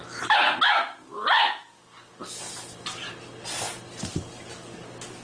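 Dogue de Bordeaux puppy barking three times in quick succession, about half a second in, at a small toy ball.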